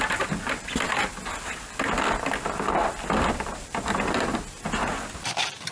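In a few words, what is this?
footsteps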